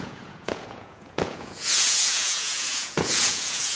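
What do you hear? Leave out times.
Aerial fireworks going off.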